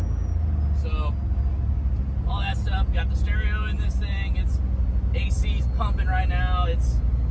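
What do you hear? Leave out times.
Cabin sound of a 1993 Chevy truck's supercharged GM LT5 crate V8 cruising on the highway with a steady low drone.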